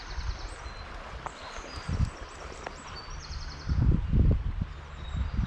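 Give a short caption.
Footsteps through long grass, with irregular heavier steps and rustling.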